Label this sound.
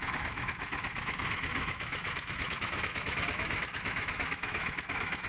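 tractor engine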